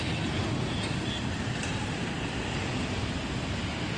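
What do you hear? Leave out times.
Road traffic: engines of trucks, auto-rickshaws, motorbikes and cars passing over a steady roadway hum.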